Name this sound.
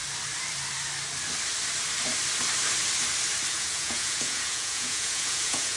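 frying food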